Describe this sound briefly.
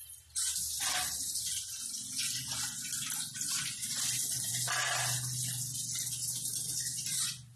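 Pork pieces sizzling in a stainless steel pan over a high gas flame.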